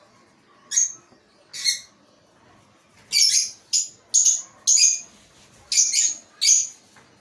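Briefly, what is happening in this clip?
Aviary lovebirds and a cockatiel chirping.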